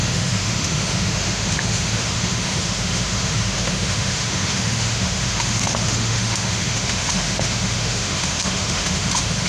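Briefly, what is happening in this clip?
Steady rain falling, an even hiss.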